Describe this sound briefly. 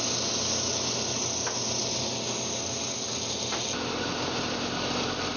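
Finishing sander's spinning abrasive drums grinding a boot's stacked-leather heel and rubber sole as the heel's contour is hand-shaped, over the steady hum of the machine's motor.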